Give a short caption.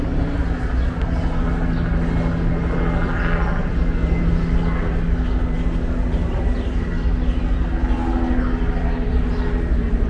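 Steady low drone of distant engines, a continuous rumble with a constant hum running under it, heard as park ambience.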